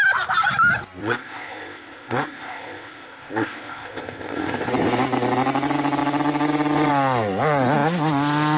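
A few children's voices shouting at the start. Then a motor scooter engine is revved in three quick blips, each pitch jumping up and sliding back down. After that it revs up and holds a higher, steady pitch, dipping twice, until it cuts off suddenly.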